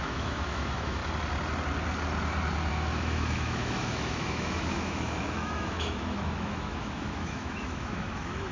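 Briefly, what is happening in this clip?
Motor vehicle engine running with road and traffic noise, steady throughout.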